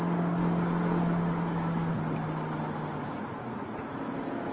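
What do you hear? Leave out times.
Peugeot 3008's 1.6-litre turbo four-cylinder engine pulling at high revs under hard acceleration with its six-speed automatic, heard from inside the cabin.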